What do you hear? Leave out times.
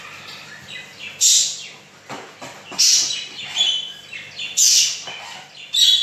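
Serrated knife sawing through the crusts of bread rolls on a plastic cutting board.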